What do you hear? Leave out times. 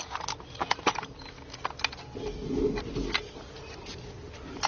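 Irregular metal clinks, taps and clicks of hand tools and bolts while an engine bracket is being bolted on, over a faint steady hum.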